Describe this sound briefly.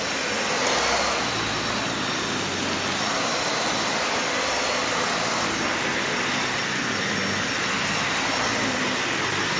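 Dyson vacuum cleaner running steadily with its brush bar on, picking up dirt.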